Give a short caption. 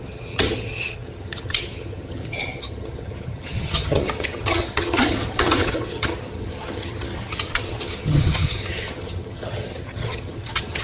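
Scattered sharp plastic clicks and knocks with rustling as hands plug together cable connectors and handle plastic LED flood light housings.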